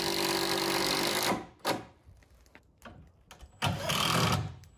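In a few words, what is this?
power drill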